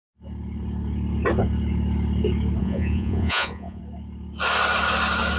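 Hino truck clutch booster's open fitting spitting air and dirty fluid: a short sharp hiss about halfway through and a longer hiss lasting over a second near the end. Underneath is the steady hum of the truck's engine idling.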